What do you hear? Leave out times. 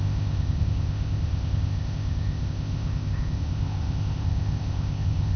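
A few clicks.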